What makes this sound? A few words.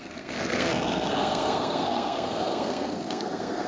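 blower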